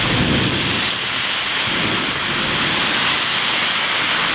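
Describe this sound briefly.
Steady heavy rain falling in a thunderstorm.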